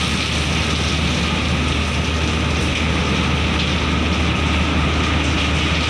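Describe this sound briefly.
Steady low hum of a car ferry's engines under a constant hiss of wind and rain on the open deck.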